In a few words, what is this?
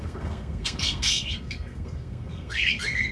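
cockatiel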